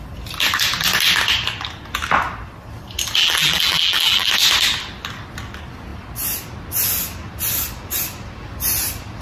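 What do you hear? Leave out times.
Rust-Oleum camouflage aerosol spray paint can hissing in bursts.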